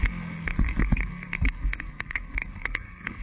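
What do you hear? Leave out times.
Suzuki RM-Z250 four-stroke single-cylinder motocross engine running under the rider's throttle, its revs rising and falling again and again, with several brief easings off the throttle.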